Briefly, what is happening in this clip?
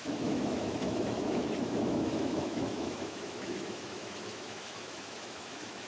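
Steady spring rain falling.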